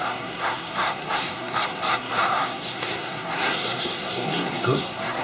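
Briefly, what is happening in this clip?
Pastel pencil scratching across textured pastel paper in rapid short shading strokes.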